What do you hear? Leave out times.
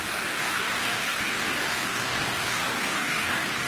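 Steady, loud rushing noise with no breaks.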